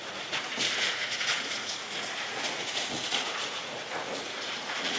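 Rain falling steadily, a continuous hiss and patter.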